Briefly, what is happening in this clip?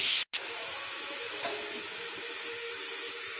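Potatoes, onions and shredded cabbage frying in hot oil in a pan, a steady loud sizzle with a few knocks of the stirring spoon against the pan.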